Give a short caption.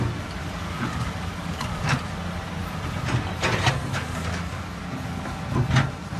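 Tracked hydraulic excavator's diesel engine running steadily while the bucket digs into a muddy trench.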